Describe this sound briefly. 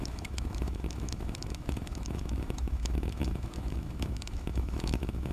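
A motorcycle riding on a wet highway in the rain: a low wind rumble on the microphone, with dense crackly ticks of raindrops striking the camera and windscreen.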